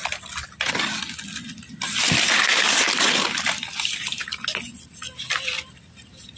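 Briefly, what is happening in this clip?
Dry fallen leaves rustling and crackling as gloved hands clear the leaf litter around a young mushroom, with scattered small snaps.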